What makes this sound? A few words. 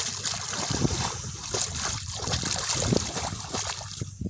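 water splashing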